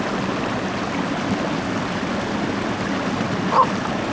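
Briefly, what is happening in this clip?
Shallow creek water rushing steadily over a sloping rock slab and through small cascades.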